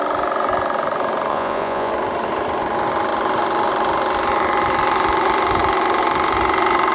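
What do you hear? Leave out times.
Solar-powered tubewell running: an electric motor turns a belt-driven pump with a steady hum and whine, and water gushes from the outlet pipe.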